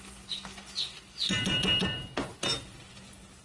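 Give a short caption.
A metal spoon scraping and stirring onions and garlic in a cast-iron skillet.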